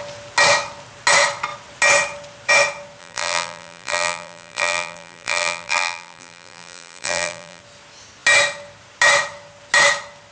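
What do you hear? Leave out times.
Blacksmith's hand hammer striking red-hot steel bar on the anvil, drawing it out.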